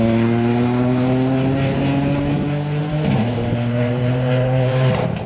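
Ford Fiesta rally car's engine pulling hard, its pitch climbing slowly, with one gear change about two-thirds of the way through, then climbing again before the sound cuts off near the end.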